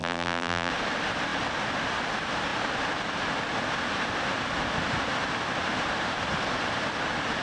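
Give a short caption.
Snoqualmie Falls, a large waterfall, sending down a heavy curtain of water: a loud, steady, unbroken rush of water noise.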